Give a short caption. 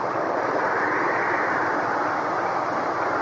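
Wind ambience for a winter night scene: a steady rushing noise that swells and eases slowly.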